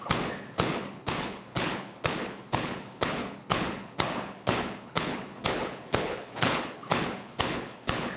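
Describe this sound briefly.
A home-built three-phase coil firing, its discharges giving a steady series of sharp cracks.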